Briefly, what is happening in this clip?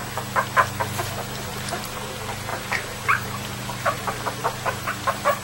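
Yorkshire Terrier puppy, three to four weeks old, giving quick runs of short, high squeaks and whimpers while its mother licks its face, over a low steady hum.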